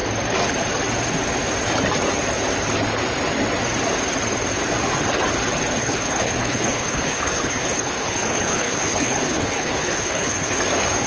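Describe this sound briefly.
Steady rush of flowing stream water.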